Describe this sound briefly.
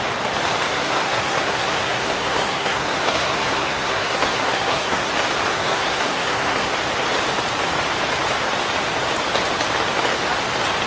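Light rain falling steadily: an even hiss of rain with scattered individual drops tapping now and then.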